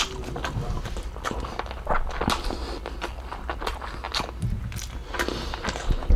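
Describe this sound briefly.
Close-miked eating of soft braised pork humba and rice.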